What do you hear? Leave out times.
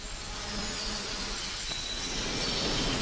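Steady woodland ambience of buzzing insects.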